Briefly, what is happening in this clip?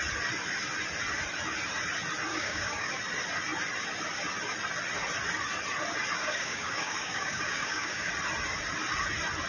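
Rain falling steadily, not a downpour: an even hiss with no breaks.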